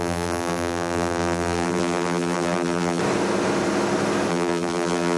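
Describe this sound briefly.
Shear-wave seismic vibrator truck running steadily with a droning engine tone.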